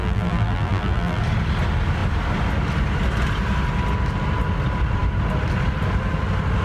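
Steady low engine and road rumble heard from inside the cabin of a moving passenger vehicle.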